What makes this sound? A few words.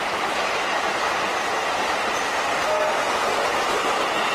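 freight train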